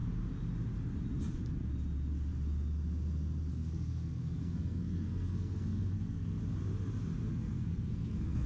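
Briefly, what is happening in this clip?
Street traffic: a motor vehicle's engine running with a steady low rumble.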